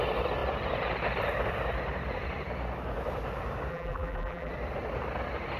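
A vehicle driving and sliding on a loose gravel track, tyres churning the gravel, fading as it moves away and staying distant, then growing louder near the end as it comes back.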